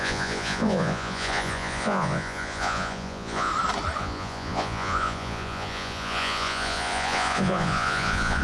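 Electric 1/10-scale 4WD RC buggies with 13.5-turn brushless motors whining on a dirt track, the pitch rising and falling as they accelerate and brake. A low rumble comes in near the end.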